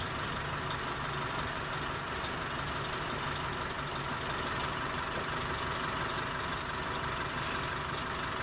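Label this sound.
bus engine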